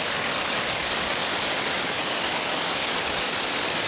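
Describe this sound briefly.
Steady, even rush of water falling down a waterfall, with no breaks or changes.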